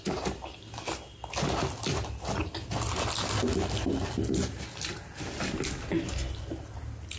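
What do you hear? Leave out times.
A puffed luchi (deep-fried puri) torn apart by hand.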